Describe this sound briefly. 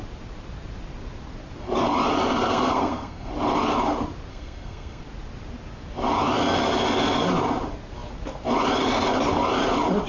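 Electric sewing machine running in five short spurts with pauses between, stitching a curved seam in an upholstery cover.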